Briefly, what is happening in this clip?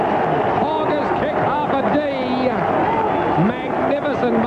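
Male radio commentator talking continuously over steady crowd noise.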